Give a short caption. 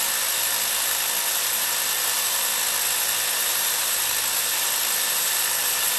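1500 W TOTAL TH115326 rotary hammer drilling into concrete in hammer-drill mode.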